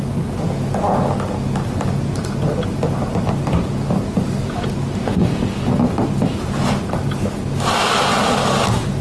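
Gloved hands handling a plastic figure and its base: faint scattered clicks and taps of plastic on plastic, then a louder rustle lasting about a second near the end.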